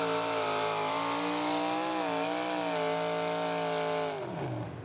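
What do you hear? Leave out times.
V8-engined modified pulling tractor with a John Deere body, running at the line.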